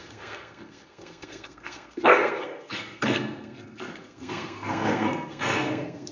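Dog barking: a run of four or five loud barks beginning about one and a half seconds in, the first the loudest.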